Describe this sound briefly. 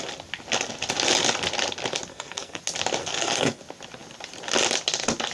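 Thin plastic bags crinkling and rustling as hands squeeze a giant Ziploc bag shut over air-filled bags inside it, with irregular crackles and a few sharper snaps.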